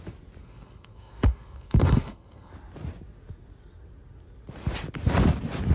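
Handling noise from a phone being moved about close to its microphone: two sharp knocks about half a second apart, then a cluster of thumps and rubbing near the end.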